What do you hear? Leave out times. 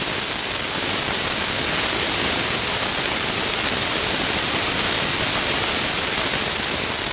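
Crackling fountain firework going off.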